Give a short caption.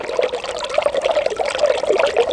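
Mountain valley stream flowing: a steady, unbroken babble of running water.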